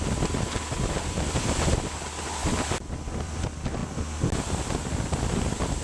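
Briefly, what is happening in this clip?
Motorboat engine running steadily under way, with wind buffeting the microphone and water rushing past the hull.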